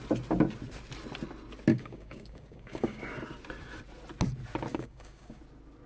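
Scattered clicks and knocks of handling inside a glider cockpit, growing quieter near the end.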